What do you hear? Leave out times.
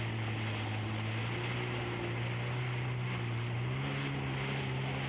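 Jet ski engine running at speed over the hiss of water spray. Its pitch dips and rises again several times through the stretch.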